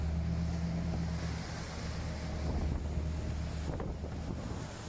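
Sargo 31 motorboat's engine running under way with a steady low drone that weakens about four seconds in, while strong wind buffets the microphone and choppy waves wash against the hull.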